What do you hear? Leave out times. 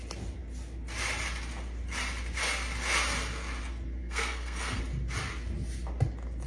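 Salt poured from a canister onto a block of ice.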